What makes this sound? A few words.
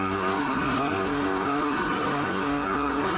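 air compressor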